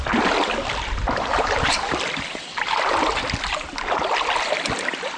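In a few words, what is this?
creek water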